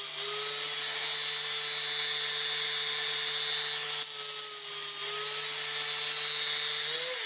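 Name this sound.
rotary tool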